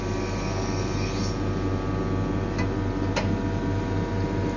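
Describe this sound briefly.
Espresso machine's pump running with a steady hum while pulling a double shot of espresso.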